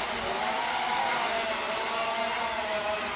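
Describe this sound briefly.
Holy Stone HS440 quadcopter's brushed motors and propellers buzzing in flight, the pitch wavering up and down as it is flown quickly back and forth in its faster speed 2 mode.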